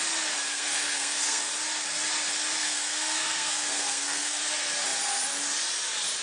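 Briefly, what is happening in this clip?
Handheld electric power tool running on the wooden sofa frame with a steady high-pitched whine.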